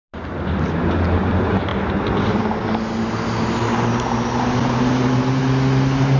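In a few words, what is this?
traffic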